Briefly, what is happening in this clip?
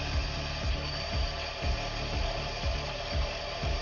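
Benchtop belt sander running with the steel head of a hatchet pressed flat against the moving abrasive belt, grinding the metal with a steady rasp.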